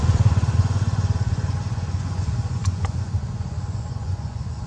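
A passing motor vehicle's engine, a low pulsing run that fades steadily away, with two faint clicks about two and a half seconds in.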